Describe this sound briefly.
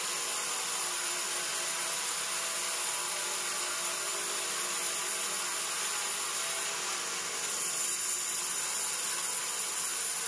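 Sawmill log band saw running and ripping through a beam of hard teak: a loud, steady machine noise with a constant hum under it.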